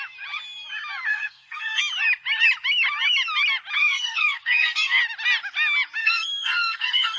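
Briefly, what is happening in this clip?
A large flock of birds calling all at once.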